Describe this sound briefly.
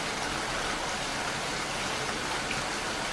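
Steady, even rain, a continuous hiss of falling water.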